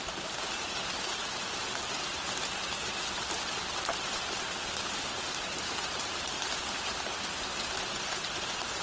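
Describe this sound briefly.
Steady rain: an even hiss of rainfall with a few sharper individual drop ticks scattered through it.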